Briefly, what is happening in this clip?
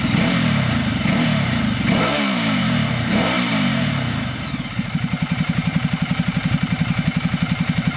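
Ducati Multistrada 1200's twin-cylinder engine idling, blipped in short revs a few times.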